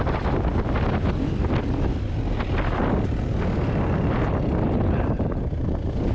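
Trail motorcycle engine running at low speed on a rough track, mixed with wind rumbling on the microphone.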